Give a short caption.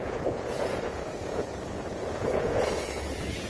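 Long freight train's cars rolling past on the rails: a steady rumble of wheels on track.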